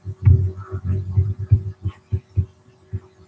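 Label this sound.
mouse clicks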